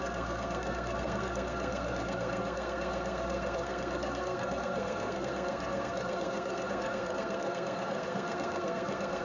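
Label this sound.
sewing machine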